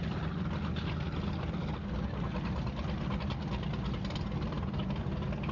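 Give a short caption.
Powerboat engines running at low cruising speed, a steady deep rumble that holds level throughout.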